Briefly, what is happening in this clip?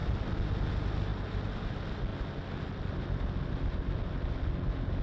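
Motorcycle riding at speed on a wet road: steady wind rush over the microphone with the engine running underneath.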